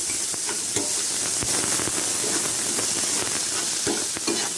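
Chopped tomatoes and onions sizzling in hot oil in a nonstick pan, with a steel spatula stirring them and scraping and clicking against the pan now and then. The tomatoes have just gone in and are frying down to soften.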